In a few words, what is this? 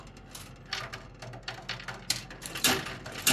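coin pusher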